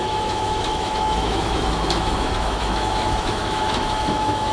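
Steady mechanical rumble and rattle with a constant mid-pitched hum.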